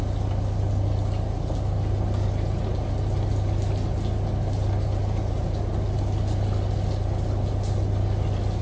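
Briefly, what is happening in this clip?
Washing machine running with a steady low hum, mixed with the even rush of running water from a shower and falling rain.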